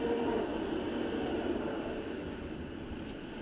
Sound effects > Vehicles
Tram00086251TramPassingBy
Audio of a tram passing nearby. Recording was taken during winter. Recorded at Tampere, Hervanta. The recording was done using the Rode VideoMic.
city, field-recording, tram, tramway, transportation, vehicle, winter